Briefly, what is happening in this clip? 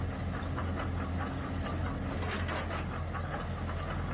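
Radio-controlled model construction machines running: a steady low motor and hydraulic-pump hum with a fast, even rattle as a hydraulic RC JCB excavator works its arm beside an RC Cat bulldozer.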